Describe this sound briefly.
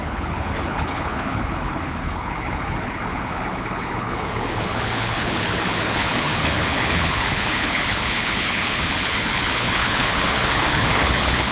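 Istobal M12 rollover car wash running: a low machine rumble.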